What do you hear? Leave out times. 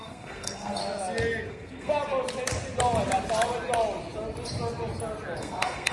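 Indoor volleyball play in a large gym: players' voices calling out and talking, mixed with repeated thuds of the ball being struck and bouncing, echoing in the hall.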